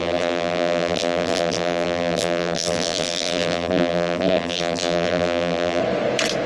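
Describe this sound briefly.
Scattered light clicks and taps of small parts being handled in a multimeter's opened battery and fuse compartment, over a steady background hum.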